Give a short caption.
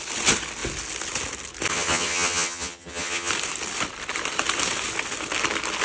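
Thin plastic shopping bag and snack packets rustling and crinkling as they are handled, in dense stretches with a quieter gap.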